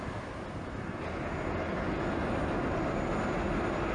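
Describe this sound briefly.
Jet aircraft engine noise on an airport ramp.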